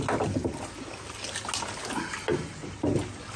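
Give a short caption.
Water streaming and dripping off sodden towels back into a twin-tub washing machine's wash tub as they are lifted out with wooden tongs, with splashes and occasional sharp knocks scattered throughout.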